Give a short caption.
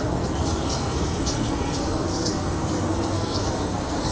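Birds chirping in scattered short, high calls over a steady low rumble of outdoor background noise.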